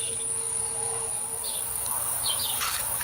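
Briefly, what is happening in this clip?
Outdoor ambience of small birds chirping repeatedly over a steady high-pitched insect drone, with a few sharp clicks.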